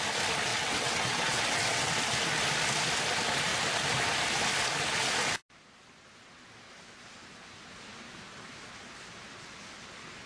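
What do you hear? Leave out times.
Steady rush of water from a small waterfall in a rocky mountain stream.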